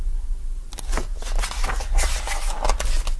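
Pages of a paperback picture book being turned and handled close to the microphone: quick papery rustling and crinkling that starts about half a second in and carries on in short strokes.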